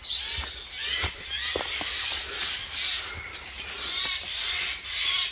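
Harsh, raspy bird calls repeating about once a second, a scratchy sound likened to a chainsaw and taken for two birds fighting. A few soft knocks sound among the calls.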